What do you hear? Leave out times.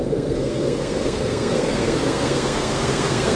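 Steady rushing of wind and water, with wind buffeting the microphone.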